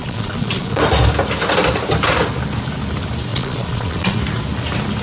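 Duck breasts simmering in a thickened sauce in a frying pan, with a few clinks and knocks of pans and utensils, the loudest about a second in.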